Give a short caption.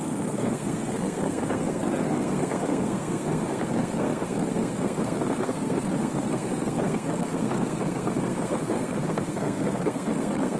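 Steady engine and road noise of a vehicle driving along an asphalt road, heard from on board.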